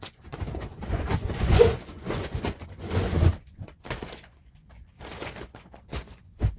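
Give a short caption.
A cardboard box being opened by hand: irregular scraping, tearing and rustling of packing tape and cardboard.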